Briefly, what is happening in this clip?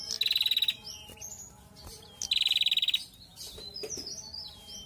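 Male prenjak calling.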